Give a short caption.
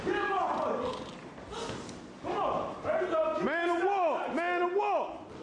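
Men's voices calling and shouting in a large echoing room, with scattered sharp thuds of boxing gloves landing during sparring.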